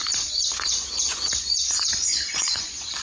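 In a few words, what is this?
bird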